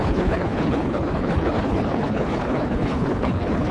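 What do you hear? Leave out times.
Steady rumble of wind and road noise from a camera riding along a paved road, with passing motorbike traffic.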